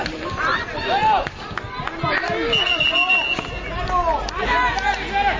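Voices of children and adults shouting and calling around a youth football pitch, with a few sharp knocks. A brief steady whistle sounds about three seconds in.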